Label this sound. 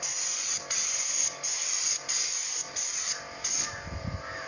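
spray gun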